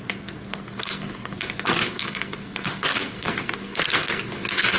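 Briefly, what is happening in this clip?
Thin plastic bag crinkling and rustling in irregular bursts as it is handled and opened to get a new carburetor out.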